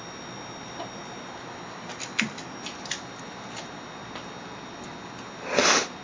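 A cat playing with a feather wand toy on a carpeted cat tree: a few light clicks and taps as it bats at the toy, then a louder rustle lasting about half a second near the end as it pins the toy in its paws and bites it.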